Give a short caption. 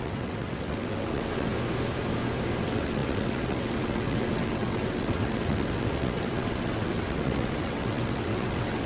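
Kent KGS618 surface grinder running steadily, a broad hum and hiss.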